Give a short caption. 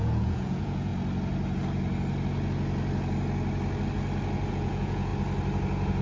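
A motor vehicle's engine running steadily, its pitch stepping up or down a few times as the engine speed changes.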